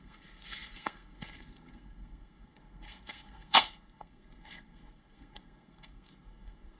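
Knife blade slitting the seal of a small cardboard box: faint scratching and scraping, with one sharp click a little under four seconds in.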